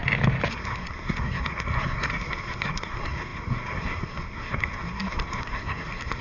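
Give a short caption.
Mountain bike ridden along a dirt trail.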